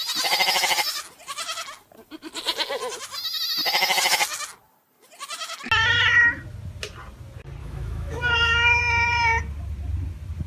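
Two long, quavering bleats from goats, then a domestic cat meowing twice, with a third meow starting near the end.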